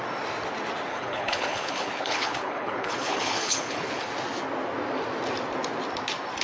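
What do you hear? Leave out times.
Tape along the seam of a polystyrene foam box being cut and scraped with a small hand tool: scattered scratching clicks over a steady hiss.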